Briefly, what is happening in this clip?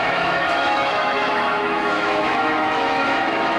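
Change ringing on Liverpool Cathedral's ring of thirteen bells, the heaviest ring in the world (tenor 82 cwt in A♭): an unbroken run of overlapping bell strokes at many pitches.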